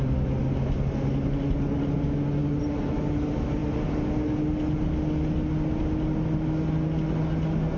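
A 1914 electric tram running along street track, heard from on board: a steady rumble of the wheels on the rails with a motor and gear whine that rises slowly in pitch as it picks up speed.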